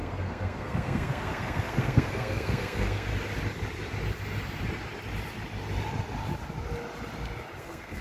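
Car moving slowly along a road: a steady low rumble from the engine and tyres, with some wind noise on the microphone.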